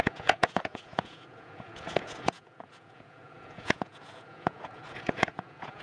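Camera handling noise: irregular clicks, scrapes and crackles as the camera rubs and knocks against a leather jacket, in clusters with short gaps, over a faint steady hum.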